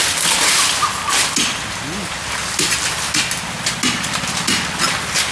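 A string of sharp knocks, about one every two-thirds of a second, with a faint low call that rises and falls about one and a half seconds in.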